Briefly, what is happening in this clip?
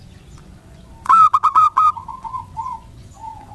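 Zebra dove singing.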